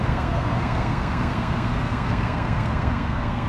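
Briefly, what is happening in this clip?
Steady outdoor city traffic noise: an even low rumble with a hiss above it and no distinct events.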